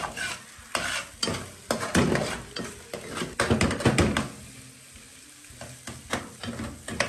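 A metal slotted spoon stirs and scrapes scrambled eggs around a frying pan, making irregular clicks and scrapes against the pan while the eggs sizzle. The scraping eases off for about a second around four and a half seconds in, then resumes.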